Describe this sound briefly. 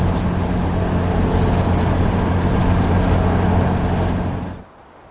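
Toyota Van driving at a steady cruise, heard from inside the cabin: an even engine hum under road and wind noise.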